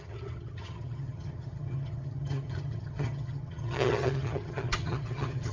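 A man drinking from a large glass mug: a swallow about four seconds in and small mouth clicks, over a steady low hum.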